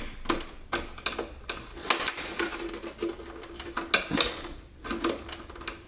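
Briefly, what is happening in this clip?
Irregular small clicks, taps and scrapes of plastic being handled and pried: a small screwdriver working loose the plastic blocks that hold an HP Officejet 6500 printer's upper cover.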